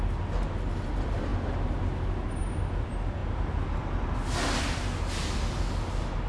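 Steady low rumble of idling vehicle engines, with a short hiss a little over four seconds in and a fainter one just after.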